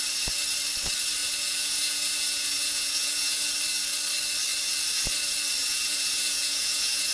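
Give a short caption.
Homemade wood lathe running with a steady motor hum while a hand chisel cuts the spinning wooden spindle, giving a steady high hiss with occasional sharp clicks.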